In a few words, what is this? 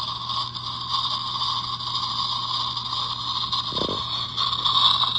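buzzing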